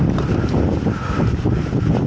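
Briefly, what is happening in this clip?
Mountain bike riding along a leaf-covered dirt trail.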